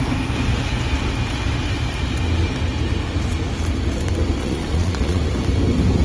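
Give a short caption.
Electric locomotive E50 091 with E41 001 running past.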